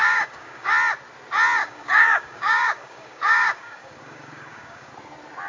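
A crow cawing: seven caws in a quick, even series, then a single faint caw near the end.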